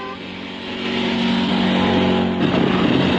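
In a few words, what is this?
motorcycle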